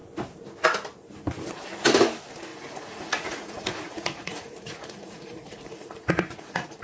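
Glass lid taken off a non-stick frying pan with a clatter, loudest about two seconds in, then a spatula stirring a thick chicken curry with scattered clicks and knocks against the pan.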